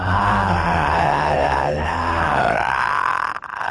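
A man groaning in one long, low, drawn-out voice that breaks off briefly near the end, heard over a video call.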